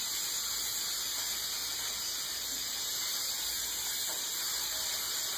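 Aerosol cooking-spray can hissing in one long, unbroken spray as it greases a metal baking pan.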